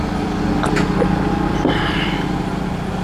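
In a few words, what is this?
hum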